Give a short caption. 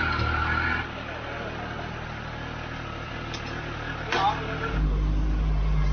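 Large motorcycle engines idling and moving off at low speed.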